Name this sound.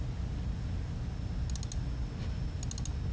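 computer mouse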